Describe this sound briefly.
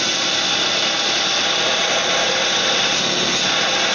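Power grinder grinding a hot-forged steel piece, taking off burrs and shaping it: a steady hissing grind.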